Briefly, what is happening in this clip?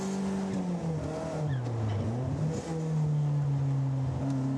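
Simca 1000 Rallye's rear-mounted four-cylinder engine, heard from inside the car at rally pace. Its pitch rises and falls with throttle and gear changes.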